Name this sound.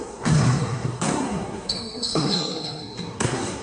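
basketball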